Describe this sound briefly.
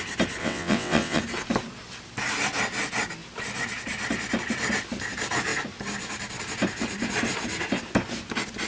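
Graphite of a Bostitch Premium #2/HB wood pencil scratching across paper in cursive handwriting: many short, quick strokes with a few brief breaks between words.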